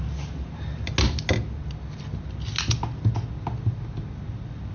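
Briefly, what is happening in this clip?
Spring-loaded desoldering pump snapping as its plunger is released to suck molten solder off a circuit-board joint.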